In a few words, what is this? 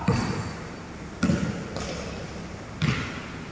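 basketball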